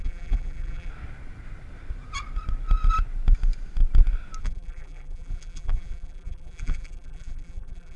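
Bicycle braking hard: a brief brake squeal rising slightly in pitch about two and a half seconds in, over wind and tyre rumble on the paved path. Scattered ticking clicks follow as the bike coasts at lower speed.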